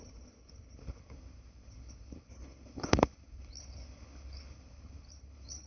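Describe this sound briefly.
Outdoor ambience.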